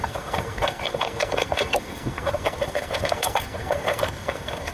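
Light, irregular clicks and scratchy ticks of a hand tool and small Torx screws as the ignition coil-pack hold-down screws are loosened and taken out.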